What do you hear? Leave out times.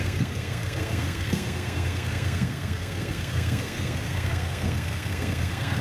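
Engines of a column of police motorcycles running as they ride slowly past, a steady low rumble.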